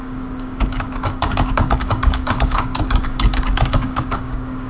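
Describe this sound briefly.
Computer keyboard typing: a couple of single keystrokes.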